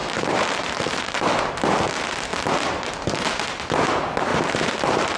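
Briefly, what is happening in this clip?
Black Panther 'Beach Bangers' 296-shot firework cake firing in rapid succession: a continuous barrage of shots launching and bursting, some bursting into crackle.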